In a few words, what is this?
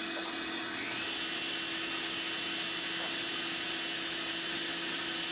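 table saw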